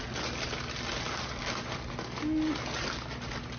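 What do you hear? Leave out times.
Clear plastic zip-top freezer bags crinkling and rustling as they are handled and packed, in a run of irregular crackles.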